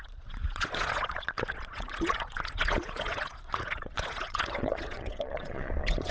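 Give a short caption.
Water sloshing and gurgling around a camera held underwater, muffled, with a low rumble and bubbles.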